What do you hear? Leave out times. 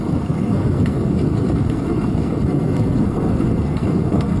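Wind buffeting the microphone of a handlebar-mounted GoPro on a moving bicycle, with rumble from the tyres and bike on the asphalt path.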